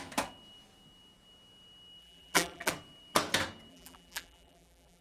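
Stern Stars pinball machine in its test mode: a series of sharp mechanical clicks, mostly in pairs, about eight in all. Under them runs a faint steady high whine that fades out about four and a half seconds in.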